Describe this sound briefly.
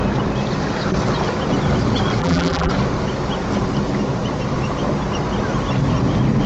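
Steady hiss of wind and water, with many faint, short high-pitched calls from common shelducks scattered through it.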